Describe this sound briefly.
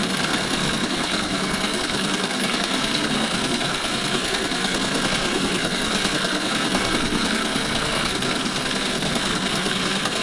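Teletype ASR 33 printing a received message and punching it onto paper tape at the same time.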